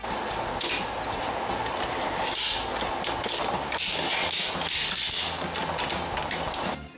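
Hard plastic toy parts being handled and fitted together: the gray elevator lift piece scraping and clicking against the playset's blue plastic frame, with several sharp clicks over a faint steady hum. The sound cuts off suddenly near the end.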